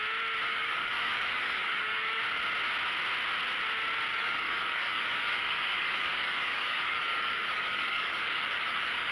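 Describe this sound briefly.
600 cc sport bike engine running hard at racing speed under heavy wind rush. Its note falls while the bike leans through a corner and climbs again as it drives out onto the straight.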